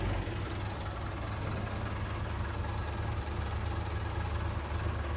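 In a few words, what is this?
tractor engine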